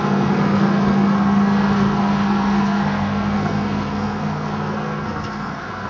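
A steady low mechanical hum over a broad rush of noise, slowly fading over the last seconds, with a faint click near the end.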